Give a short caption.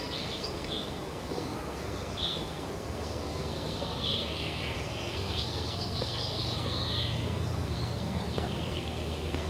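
Woodland songbirds chirping and singing over a steady low hum.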